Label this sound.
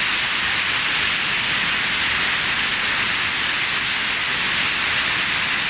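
spray can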